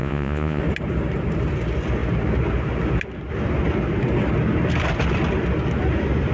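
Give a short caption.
Steady engine and tyre noise inside a car cruising on a highway, with a few brief knocks scattered through it.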